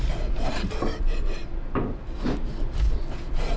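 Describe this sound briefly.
A wide-bladed knife slicing raw meat on a wooden chopping board.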